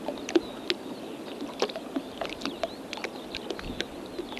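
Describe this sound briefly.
Small ripples lapping at the edge of calm, shallow water: irregular light plinks and splashes over a steady soft wash.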